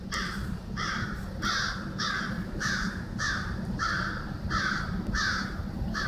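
Crow cawing in a long, steady series of about a dozen harsh caws, one every half second or so, over a low steady background hum.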